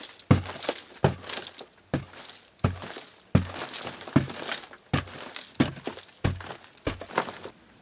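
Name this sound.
digging tool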